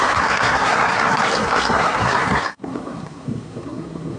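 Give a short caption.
Tennis rally on a clay court.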